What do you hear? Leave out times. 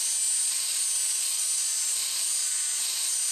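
Angle grinder with a cutting disc running and cutting through 90 mm plastic pipe: a loud, steady whine with grinding noise.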